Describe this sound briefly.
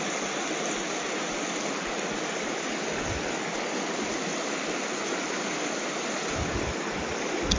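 Small rocky moorland stream running over stones: a steady rush of water.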